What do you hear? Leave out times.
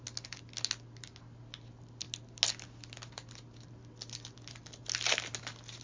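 Foil Pokémon booster-pack wrapper crinkling and crackling as it is worked and torn open by hand.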